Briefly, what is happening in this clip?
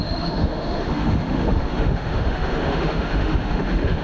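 Wind rushing over an action-camera microphone on a moving bicycle, with the hum of a motor vehicle's engine mixed in.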